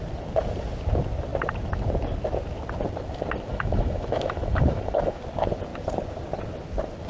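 Footsteps on a concrete canal walkway, an uneven run of low thuds with scattered small clicks and scuffs.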